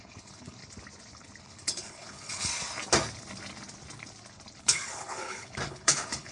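Metal spatula scraping and clinking against a metal kadai while stirring lentil kofta in simmering gravy. The gravy bubbles with a low sizzle, and from about one and a half seconds in there are several separate scrapes and clinks.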